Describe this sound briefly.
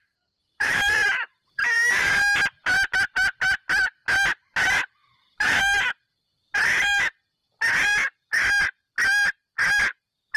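Female junglefowl cackling 'kek-kek-kek'.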